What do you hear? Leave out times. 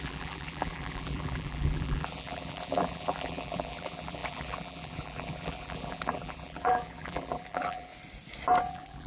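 Food sizzling in a frying pan over a wood fire, with a utensil stirring in the pan.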